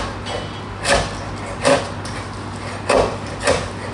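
Chef's knife chopping cavolo nero leaves on a wooden cutting board: about six separate knocks of the blade, unevenly spaced, roughly one a second.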